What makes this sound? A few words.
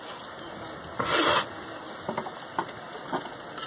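sniff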